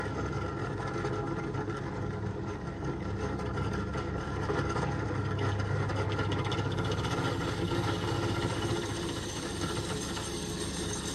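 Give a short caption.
Drill press motor running steadily while a freshly sharpened twist drill bit bores into a steel plate.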